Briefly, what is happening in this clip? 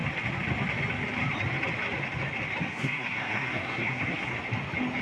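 Steady outdoor background noise: an even hiss with a low, uneven rumble underneath.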